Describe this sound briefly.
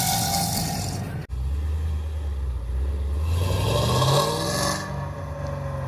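2006 Ford Mustang's engine and exhaust in three short clips: first running steadily at cruise.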